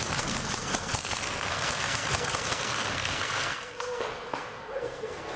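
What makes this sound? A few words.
airsoft gun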